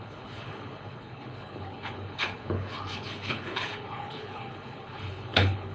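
Kitchen knife trimming the end of a rolled dough log on a marble countertop: soft scraping with a few short knocks of the blade against the stone, the loudest knock near the end.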